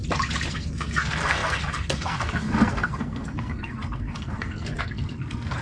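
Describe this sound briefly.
Water and a load of yellow perch and burbot pouring and splashing out of a tipped plastic bucket onto the ice, with many short wet slaps as the fish land.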